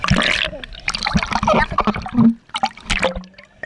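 Pool water gurgling and splashing around a camera held underwater, in irregular bursts with short lulls.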